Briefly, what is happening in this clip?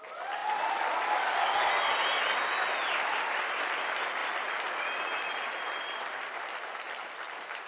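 Large audience applauding.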